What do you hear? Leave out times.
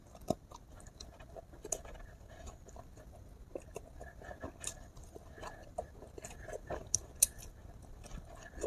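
A person chewing food close to the microphone.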